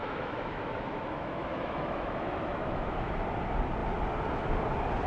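Boeing 787-9 airliner's Rolls-Royce Trent 1000 jet engines, a steady roar with a faint whine in it, as the aircraft flies away with its gear down. The low rumble grows a little louder near the end.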